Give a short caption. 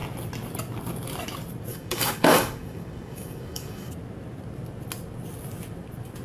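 Scattered light clicks and knocks over near silence, about eight in all and spread unevenly.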